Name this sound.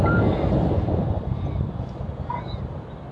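wind noise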